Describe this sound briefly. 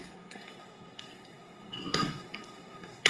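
Metal spoon clinking and scraping against a cut-glass bowl while mixing chicken pieces into a thick ground masala paste.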